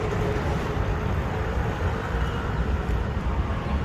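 Steady rumble of road traffic passing close by.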